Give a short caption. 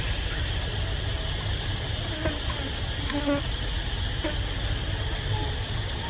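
Steady high-pitched drone of insects over a low rumble, broken by a few brief short sounds.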